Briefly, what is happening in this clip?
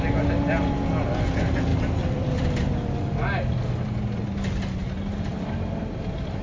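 Diesel bus engine and drivetrain heard from inside the passenger cabin while the bus drives along, a steady low rumble with the engine note climbing and dropping several times as it speeds up and eases off.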